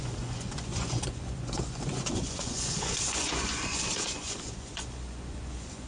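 Small handling noises inside a car, light rustles and clicks, over a low steady hum that drops away about four and a half seconds in, with one sharp click just after.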